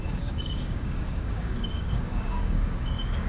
Shalun Rd., Tamsui Dist., New Taipei City - Swing
Traffic Sound, Children Playground, Sitting next to the park, Swing